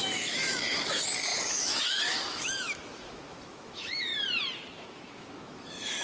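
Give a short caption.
Dolphins whistling: many overlapping whistles sliding up and down in pitch, with short buzzing click trains, over a steady wash of ocean noise.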